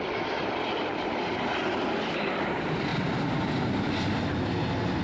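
Airbus A380's four turbofan engines at take-off thrust as the airliner lifts off and climbs: a loud, steady rushing jet noise that grows slightly louder and deeper about halfway through.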